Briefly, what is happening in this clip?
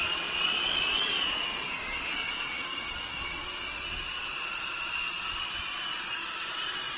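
Small cinewhoop FPV drone's propellers and motors whining in flight, the pitch wavering up and down with the throttle.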